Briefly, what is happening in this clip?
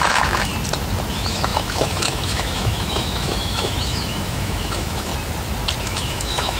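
Raccoon chewing and crunching food from a plastic tub.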